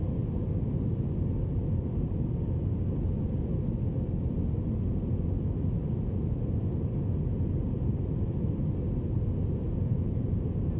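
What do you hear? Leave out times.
Steady drone of an airliner's jet engines and rushing air heard inside the passenger cabin, a deep, even rumble with a faint thin tone above it, as the plane descends on final approach.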